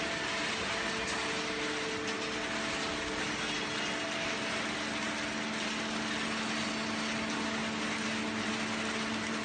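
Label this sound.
baler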